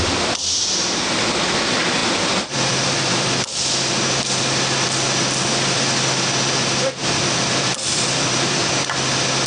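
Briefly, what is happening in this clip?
Hammer striking 3D-printed nylon throw levers clamped in a steel bench vise in an impact-strength test: repeated sharp blows at irregular intervals over a steady background hum.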